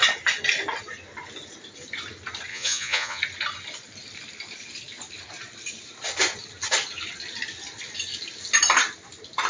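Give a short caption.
Metal kitchen utensils and a frying pan clinking and scraping against a ceramic serving plate as cooked tuna and its sauce are dished out.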